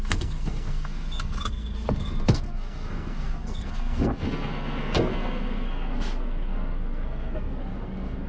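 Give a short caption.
Refuse collection truck (dustcart) engine running as the truck drives, a steady low rumble.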